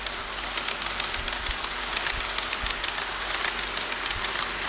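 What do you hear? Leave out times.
HO-scale model train running on layout track: a steady rolling rattle of metal wheels on rail, dotted with many small clicks.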